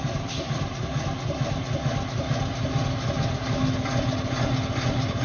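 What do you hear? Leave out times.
Dennis RS130 fire engine's engine idling steadily.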